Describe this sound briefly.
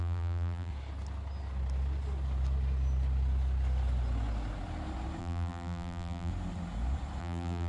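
Heavy diesel earthmoving machinery running, its engine revs rising and falling as it works.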